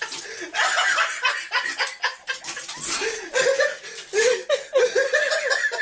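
A person laughing in quick, high-pitched bursts, heaviest from about three and a half seconds in.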